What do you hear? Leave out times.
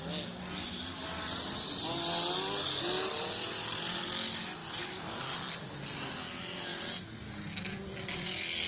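Several old race cars' engines revving hard on a dirt track, their pitch rising and falling again and again as the drivers work through the gears and corners.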